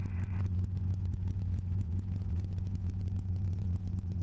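Robinson R22 helicopter's piston engine and main rotor heard from inside the cabin: a loud, steady low drone while the helicopter hover-taxis.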